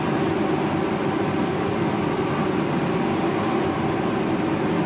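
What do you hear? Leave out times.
Steady mechanical drone of ventilation machinery running, even throughout, with a few faint clicks scattered through it.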